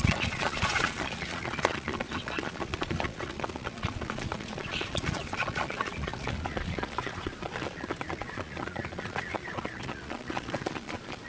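Quail pecking and scratching on a cardboard floor: a quick, irregular run of small taps and rustles.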